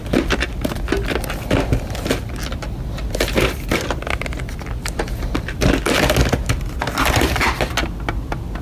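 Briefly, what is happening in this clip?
Plastic clamshell VHS case being handled and opened, with the cassette inside.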